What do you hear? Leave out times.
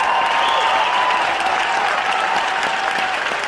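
Theatre audience applauding.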